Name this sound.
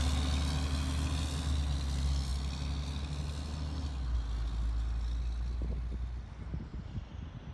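truck engine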